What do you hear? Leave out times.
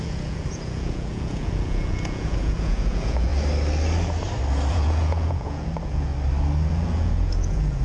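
Street traffic and wind rumbling on the microphone of a bicycle-mounted camera while riding along a city avenue.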